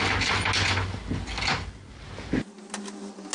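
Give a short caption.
Pencils, pens and screwdrivers clicking and knocking against a black PVC-pipe desk organizer as they are put into its tubes, a long run of sharp clicks.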